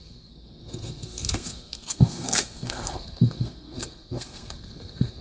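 Clear cellophane sleeves around paper craft tags crinkling and rustling as they are picked up and moved. A few short knocks come as they are set down.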